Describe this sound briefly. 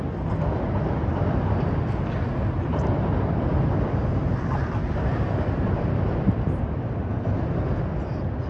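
Steady low rumble of city traffic, a dense even wash of vehicle noise with a faint engine hum in it.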